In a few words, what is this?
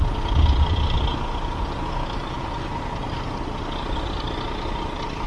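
diesel train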